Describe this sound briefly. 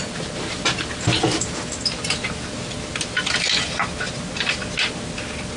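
Scattered light clicks and taps of chainsaw parts being handled and fitted on a Husqvarna 350 during reassembly.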